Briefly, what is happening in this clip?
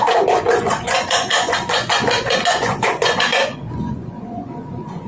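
Three eggs being beaten by hand in a stainless-steel bowl.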